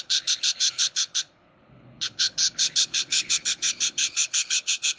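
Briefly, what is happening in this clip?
Budgerigar chick begging: rapid, evenly spaced high-pitched chirps repeated on and on.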